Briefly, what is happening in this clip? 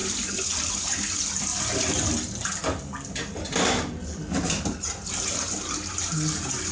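Kitchen tap water running into a stainless steel sink while dishes are washed.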